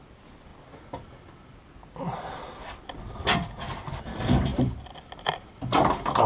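Irregular clanks, knocks and rattles of hand work under a pickup truck, starting about two seconds in, with a sharp knock near the end.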